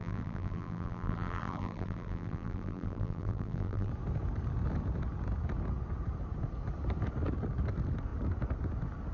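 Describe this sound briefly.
Wind buffeting the microphone over the steady rumble of a long freight train of boxcars and autoracks rolling past.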